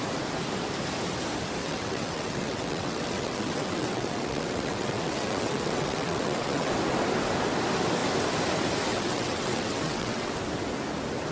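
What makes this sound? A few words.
falling water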